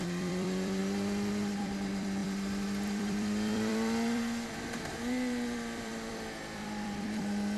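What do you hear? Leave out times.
A sport motorcycle's engine under a hard ride.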